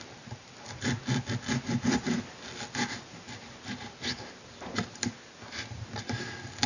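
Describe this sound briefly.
Kitchen knife sawing through mango flesh and scraping along the skin on a wooden cutting board, in repeated bursts of quick strokes.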